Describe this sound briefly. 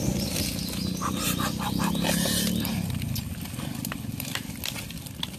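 Small campfire of dry twigs and leaves crackling, with scattered sharp snaps and pops.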